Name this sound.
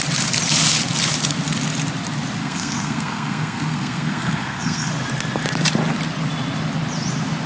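dry leaves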